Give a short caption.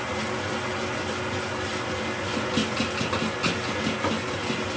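Electric stand mixer running steadily, its wire whisk whipping egg whites into meringue, with a steady motor hum.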